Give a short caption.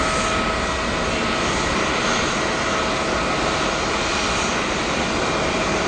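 Jet airliner engines running steadily: a constant wide rushing hum with several steady whine tones in it.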